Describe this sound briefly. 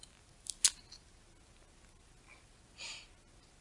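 Roasted chestnut shells cracking and crackling under fingers as they are peeled: a few sharp cracks.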